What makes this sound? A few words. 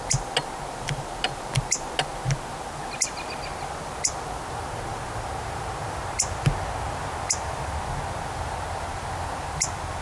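chipmunk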